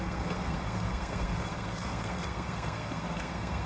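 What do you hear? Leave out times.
People eating at a table.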